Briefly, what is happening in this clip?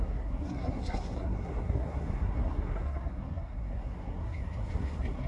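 Steady low outdoor rumble with a few sharp clicks scattered through it and a brief faint voice.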